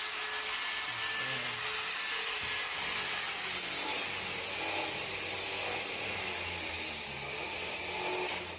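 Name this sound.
power tool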